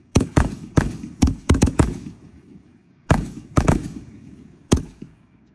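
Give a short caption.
Super Wave 4-inch canister shells going off: clusters of sharp, loud bangs.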